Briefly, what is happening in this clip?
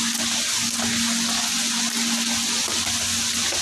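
Heavy rain falling steadily: an even hiss with frequent sharp ticks of drops striking close by.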